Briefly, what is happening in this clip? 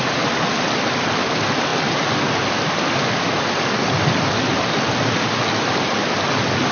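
Steady, even rushing hiss with no breaks or separate sounds.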